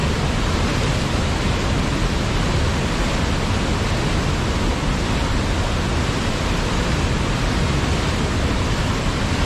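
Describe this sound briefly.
Whitewater rushing steadily over rocks below a waterfall: an even, unbroken hiss with a deep low rumble underneath.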